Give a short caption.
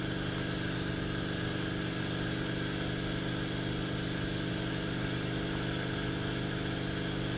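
Helicopter engine and rotor heard from inside the cockpit in level flight: a steady drone with several constant tones over a rushing noise.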